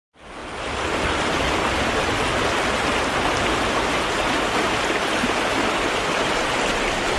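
Small rocky creek running over shallow riffles: a steady rush of water that starts abruptly about half a second in.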